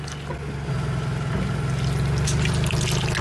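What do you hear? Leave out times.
Car engine idling close to the ground, a steady low hum, while a tyre rolls slowly over objects on wet pavement.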